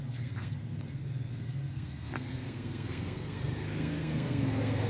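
An engine running steadily off to the side, a low hum that grows louder after about four seconds.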